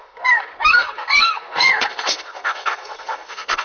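Labrador × German Shepherd-mix puppies whining: four short, high yelping whines that rise and fall in the first two seconds, then quick, noisy panting.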